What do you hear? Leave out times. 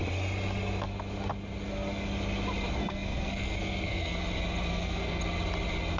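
M35A2 deuce-and-a-half's multifuel inline-six diesel engine running loud as the truck drives, heard from its open cab. The engine note shifts a couple of times, and there are a few short knocks and rattles.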